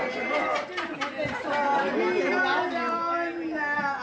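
Several people's voices overlapping in a busy room, a lively chatter with one voice holding a long steady note from about halfway through.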